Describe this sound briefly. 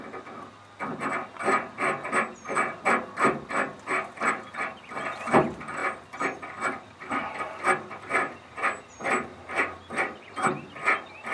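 A nut being tightened onto a bolt with a wrench from under a pickup bed.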